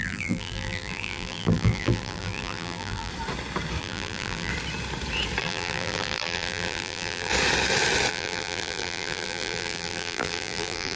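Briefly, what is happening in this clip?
Chopped onions and peppers sizzling in a hot pot.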